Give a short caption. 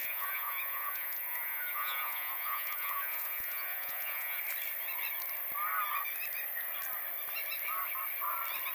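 A large flock of geese honking, with many overlapping calls.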